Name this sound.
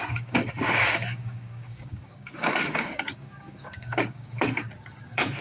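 circular saw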